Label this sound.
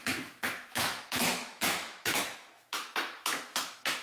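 tap shoes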